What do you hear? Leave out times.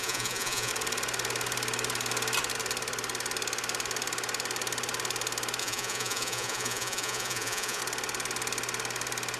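Cine film projector running steadily: an even mechanical whir and clatter with a steady hum.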